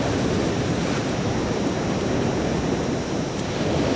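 Surf washing onto a sandy beach with wind, a steady noisy rush without any distinct breaks.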